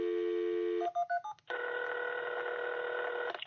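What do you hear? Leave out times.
Hayes Smartmodem's speaker dialing out over a phone line.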